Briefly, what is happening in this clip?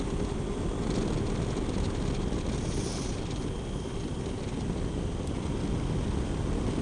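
Triumph Tiger 800 three-cylinder motorcycle riding at road speed, its engine mixed with heavy wind noise buffeting the onboard microphone.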